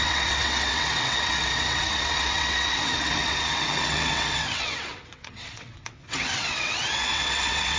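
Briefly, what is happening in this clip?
Electric drill boring into the wooden edge of a door, its motor running at a steady whine.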